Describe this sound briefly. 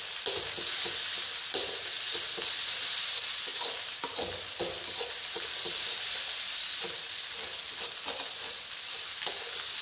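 Fried rice sizzling in an aluminium wok while being stir-fried, with irregular scrapes and knocks of a wooden spatula against the pan. The rice is being fried until it starts to smell scorched.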